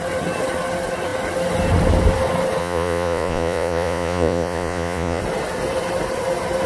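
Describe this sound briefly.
Kubota DC-105X rice combine harvester running steadily as it moves through the field, a steady whine riding over the diesel engine noise.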